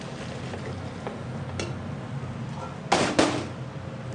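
Metal cookware clanking: two loud knocks close together about three seconds in, with lighter clinks before them, as a roasting pan is emptied through a steel sieve into a stockpot. A steady low hum runs underneath.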